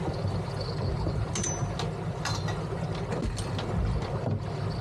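Boat motor running steadily, a low rumble, with a handful of sharp clicks and knocks in the middle stretch.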